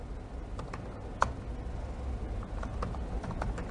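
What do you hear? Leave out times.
Scattered keystrokes on a laptop keyboard: single sharp clicks spaced irregularly.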